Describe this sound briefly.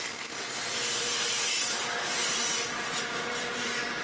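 A string of grain hopper wagons rolling past on steel wheels, a steady rumble and rattle.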